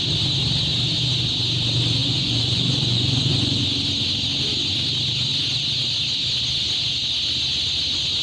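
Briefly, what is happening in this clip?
Massed peeping of hundreds of day-old male chicks packed in ventilated cardboard chick boxes: a dense, continuous high chirping with no let-up, over a low steady hum.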